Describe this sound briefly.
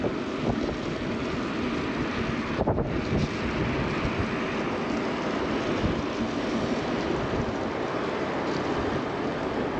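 Steady wind rush on the camera microphone while riding an electric bike, mixed with road noise from the tyres on a wet road.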